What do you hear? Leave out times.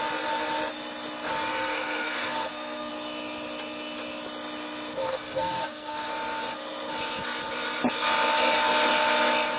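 A 2x72 belt grinder grinding the profile of a cu-mai knife blank (copper layered with steel): a steady hiss of abrasive belt on metal that steps up and down in level from pass to pass.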